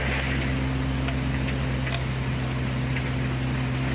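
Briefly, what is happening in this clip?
Hyundai 17Z mini excavator's diesel engine running steadily under hydraulic load while it digs and swings sand.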